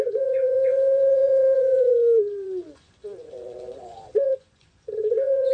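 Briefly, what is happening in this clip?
Barbary dove (puter pelung) cooing.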